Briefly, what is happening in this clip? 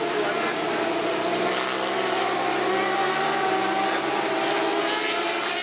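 Racing superbike engines at high revs as several bikes circulate the track. The engine note rises and falls in pitch.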